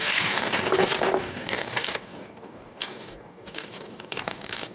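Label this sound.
paper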